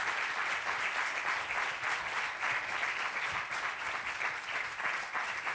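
Lecture-hall audience applauding steadily, a dense patter of many hands clapping, easing slightly near the end.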